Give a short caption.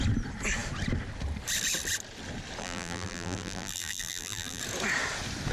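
Wind buffeting the microphone over open sea, a rough low rumble throughout.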